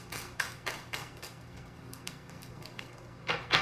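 A tarot deck being shuffled by hand: a run of light card taps about three a second in the first second and a half, softer taps in the middle, then two louder card snaps near the end.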